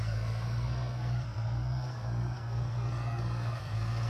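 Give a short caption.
A diesel tractor engine runs steadily under load while pulling a rotary implement through dry corn stalks.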